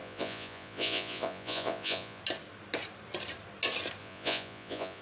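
Ladle stirring thick mango pulp and sugar in a metal kadai, scraping the pan about two to three times a second as the sugar melts into the hot pulp.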